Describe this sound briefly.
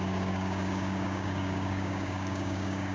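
Schlüter 1250 Special tractor's diesel engine running steadily under load while pulling a four-furrow plough through the soil, loud and close.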